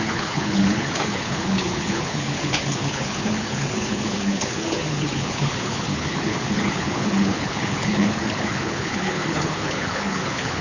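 Heavy rain falling steadily, with a few sharp ticks of drops striking close by.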